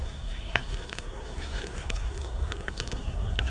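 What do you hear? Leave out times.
Birds chirping in several short spells over a wood fire crackling with scattered sharp pops.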